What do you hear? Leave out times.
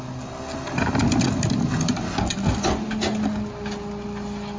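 Rear-loader garbage truck idling at the curb while a plastic wheeled trash cart is rolled up and tipped into the rear hopper.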